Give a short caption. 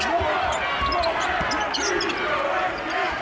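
Basketball game in an arena: a steady crowd murmur with a basketball bouncing on the hardwood court.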